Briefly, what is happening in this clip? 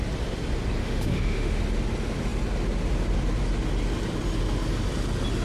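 Steady low rumble of idling vehicle engines.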